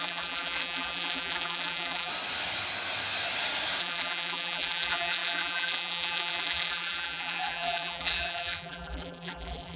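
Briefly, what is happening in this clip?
Handheld angle grinder grinding a steel bar, a steady high-pitched grinding hiss.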